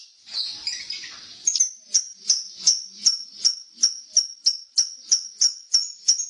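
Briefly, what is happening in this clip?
Lovebird calling: a few scattered squawks.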